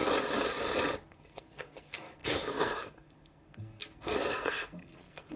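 Jjolmyeon noodles slurped up from chopsticks three times, each a loud slurp of under a second, the first the longest.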